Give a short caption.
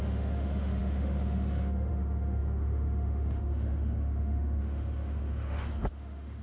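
A 2006 Bobcat 331G mini excavator's diesel engine idling steadily.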